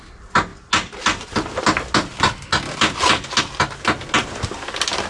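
Hammer blows on rusted steel deck plating, chipping away rust, in a quick run of about three to four sharp strikes a second that starts about half a second in.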